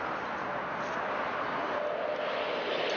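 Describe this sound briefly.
Embraer E190 twin-turbofan airliner passing low on final approach and landing: steady jet engine noise that swells as it goes by.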